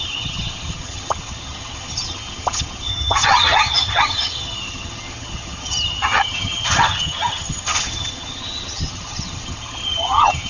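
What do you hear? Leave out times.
Scattered short animal calls and chirps, coming in clusters several times, over a faint steady background.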